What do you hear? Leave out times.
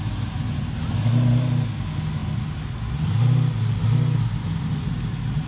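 Red 1969 Chevrolet Camaro restomod's engine idling and being blipped.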